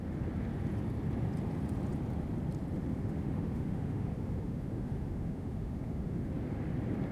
Soundscapes > Nature
Wind in the Mexican Desert. Recorded on a Zoom H2N